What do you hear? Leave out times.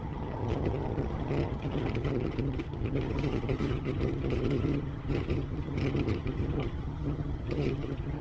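Wind buffeting the microphone of a camera on a moving bicycle: a steady low rumble that never lets up.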